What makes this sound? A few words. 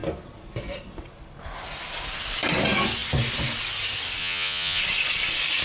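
frying pan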